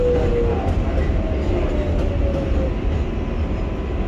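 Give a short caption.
New York City 7 subway train braking.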